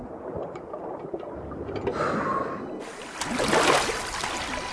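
Muffled underwater ambience, then about three seconds in it cuts to gentle water lapping and trickling at the surface as a head comes up out of the water.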